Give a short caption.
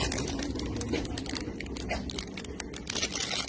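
Cellophane packaging crinkling as it is picked up off a shelf and handled.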